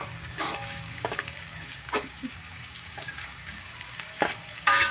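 Sliced shallots and bird's eye chillies sizzling in oil in a metal wok while a metal spatula stirs them, scraping and knocking against the pan. Several knocks leave a brief metallic ring, and the loudest clangs come near the end.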